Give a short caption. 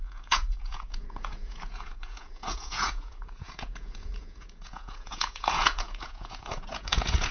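Shiny plastic sticker packet torn open by hand, its wrapper crackling and crinkling as it is pulled apart.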